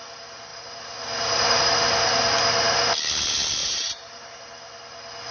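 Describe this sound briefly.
Bandsaw-blade sharpener running: a diamond wheel grinds the face of each carbide-tipped tooth in turn over a steady motor hum.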